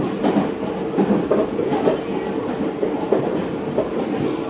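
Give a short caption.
Meitetsu 4000 series electric train running at speed, heard from inside the passenger car: a steady hum with one constant tone, and the wheels clicking over rail joints.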